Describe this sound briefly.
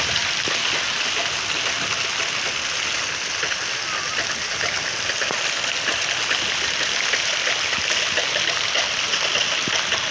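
Fountain jets spraying and falling back into a pool: a steady rushing splash.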